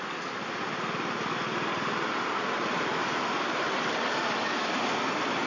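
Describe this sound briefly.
Steady background noise, like distant road traffic, slowly growing louder.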